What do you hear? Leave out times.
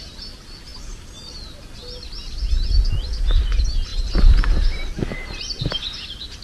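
Several songbirds singing: a steady run of short, high chirps and trills, faint overall, over a low rumble that swells a few times.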